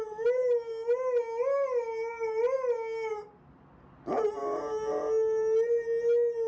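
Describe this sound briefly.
Siberian husky howling on cue.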